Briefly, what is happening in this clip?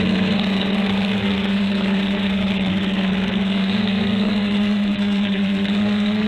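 Hobbyking SK450 quadcopter's four NTM 28-26 1000 kV brushless motors and propellers whining loudly, heard close up from the onboard camera.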